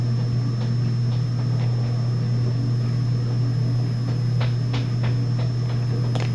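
Steady low hum, with a few faint clicks of trading cards being handled about two-thirds of the way through.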